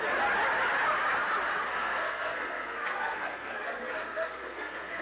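Radio studio audience laughing long and hard at a gag. The laugh swells at once, peaks about half a second in and then slowly tapers off.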